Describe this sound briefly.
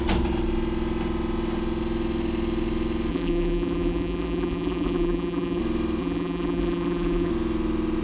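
Steady machine hum of a running motor.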